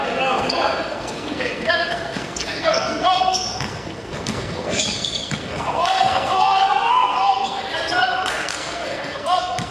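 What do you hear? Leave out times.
Basketball bouncing on a sports-hall floor during a game, with players' voices shouting and echoing through the large gym.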